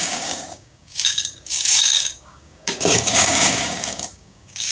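Crushed ice being scooped with a large spoon from a bowl and tipped into a glass, crunching and clinking in several separate scoops.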